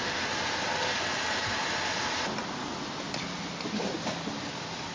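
Petrol pump dispensing fuel through the nozzle into a Nissan 350Z's filler neck: a steady hiss of flowing fuel with a faint pump whine, which drops away about two and a half seconds in. A few sharp clicks follow as the nozzle keeps cutting out before the tank is full.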